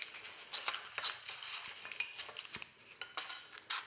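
Pieces of rigid polystyrene foam rubbing, creaking and scraping against each other as a cut heart-shaped pattern is worked free of its block by hand, with a run of small clicks and crackles.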